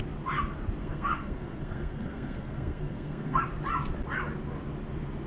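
Blue pit bull puppy giving short, high yips: two spaced apart, then three in quick succession.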